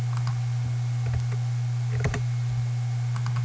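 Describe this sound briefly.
Computer keyboard typing: short bursts of keystrokes early on.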